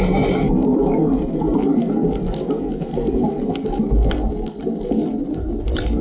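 Muffled underwater sound through a GoPro dive housing on a reef: a low rumbling murmur with scattered sharp clicks. A bright hiss, most likely the diver's regulator, cuts off under half a second in.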